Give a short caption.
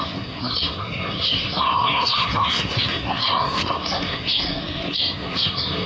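Birds chirping and calling.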